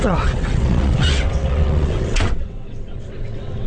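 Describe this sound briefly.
JCB telehandler's diesel engine idling steadily, with clicks and knocks as someone climbs into the cab.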